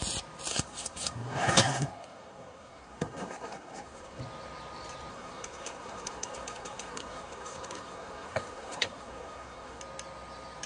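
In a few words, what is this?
welding arc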